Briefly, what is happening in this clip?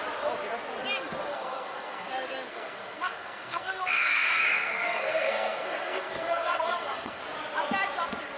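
Gym sounds at a basketball game: spectators' chatter and voices, with a basketball bouncing on the hardwood.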